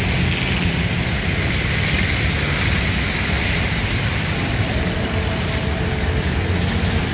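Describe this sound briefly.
Electric commuter train (KRL) running past on the line with a steady low rumble.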